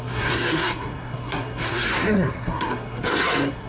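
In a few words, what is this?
file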